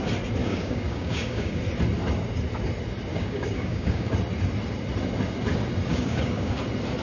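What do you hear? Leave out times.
A train's wagons rolling steadily past, with the clickety-clack of wheels over rail joints.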